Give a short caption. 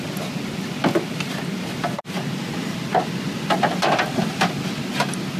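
Hypo fixer sloshing in a developing tray over a tintype plate, with scattered small splashes, drips and ticks over a steady low background noise.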